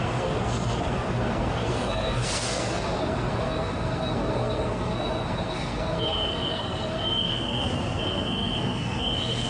city noise subway station
Some city noise recorded in a not very busy subway station in Shenzhen, China.
automatic-door, broadcast, city-noise, field-recording, subway, train